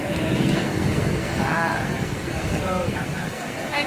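Distant shouts from football players, with a couple of short calls about two seconds in, over a steady low rumble.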